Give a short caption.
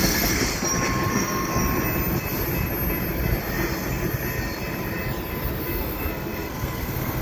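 A freight train's cars rolling over the rails past a grade crossing and moving away.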